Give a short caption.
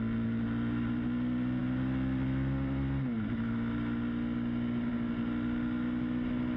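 Quad bike engine running close up at steady road speed.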